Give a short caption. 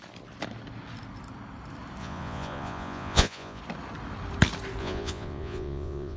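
Shotgun shots at a clay-target range: several shooters firing in turn.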